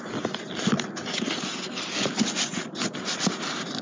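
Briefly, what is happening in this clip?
Handling noise: a phone's microphone rustling and rubbing against sweatshirt fabric, with irregular small clicks and knocks as it is moved about.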